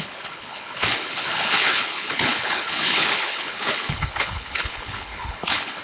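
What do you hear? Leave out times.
Knife hacking and snapping through vines and woody stems in thick brush: a string of sharp, irregular cracks and cuts, with leaves rustling between them.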